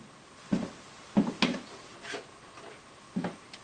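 A few scattered light knocks and clicks, about five over four seconds, against low room tone: someone moving about and handling things while searching for misplaced samples.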